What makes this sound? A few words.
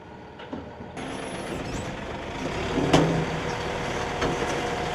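garbage truck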